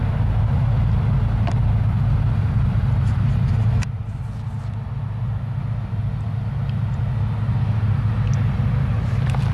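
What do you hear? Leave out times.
Two Claas Lexion combine harvesters running while cutting grain, a steady, loud, low drone of engines and threshing.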